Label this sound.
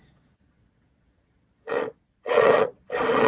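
handsaw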